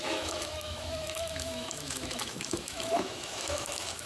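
Homemade glue slime being kneaded and pressed with the fingers, giving faint, sticky clicks and squelches.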